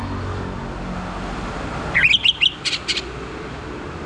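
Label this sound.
thrush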